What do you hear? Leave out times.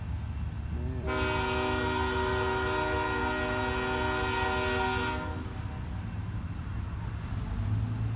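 Diesel locomotive air horn on a Union Pacific GE Evolution-series locomotive, a chord sounding the long-long-short-long grade-crossing signal.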